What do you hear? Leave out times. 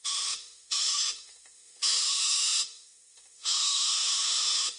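Small clicks and scrapes of a screwdriver bit driving the little screws that hold the dial to a cast-iron scale.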